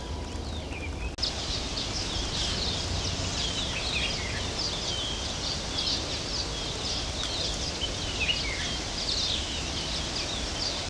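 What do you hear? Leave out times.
A chorus of many small birds chirping and twittering over a low background rumble.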